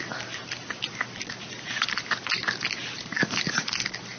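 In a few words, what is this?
dog chewing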